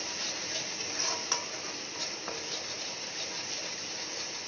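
Metal spatula stirring and scraping onion and ginger-garlic paste as it fries in oil in a metal kadai, with a steady sizzle. Scattered metal-on-metal clinks and scrapes come through it, a few ringing briefly around the middle. The paste is being sautéed to cook off the raw ginger-garlic smell.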